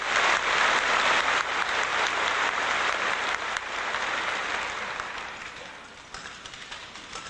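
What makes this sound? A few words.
applause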